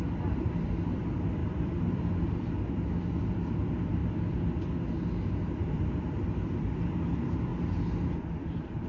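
Steady cabin noise inside a Boeing 737-800 in flight: the drone of its CFM56-7B turbofan engines and the airflow over the fuselage, with a low hum that eases slightly near the end.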